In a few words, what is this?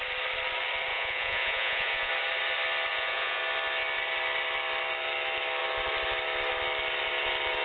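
aircraft engine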